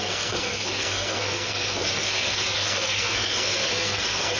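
Onions and ginger-garlic paste sizzling in hot oil in a steel kadai as they are stirred with a wooden spatula, with a steady low hum underneath.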